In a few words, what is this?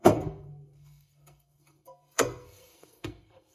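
metal parts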